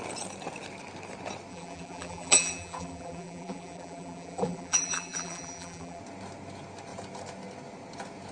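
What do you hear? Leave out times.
Metal clinks and clicks of screws and an Allen key against a stainless steel machine housing as the side screws are taken out.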